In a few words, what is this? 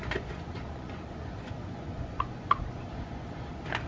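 spoon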